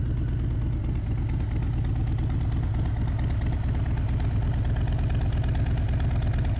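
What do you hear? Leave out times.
2018 Harley-Davidson Breakout's Milwaukee-Eight 114 V-twin running through an aftermarket Vance & Hines exhaust. It idles steadily for most of the time.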